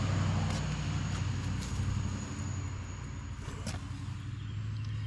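A motor running steadily, heard as a low even rumble and hum with a faint high whine above it.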